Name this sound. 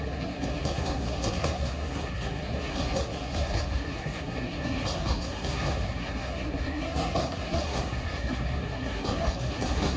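freight train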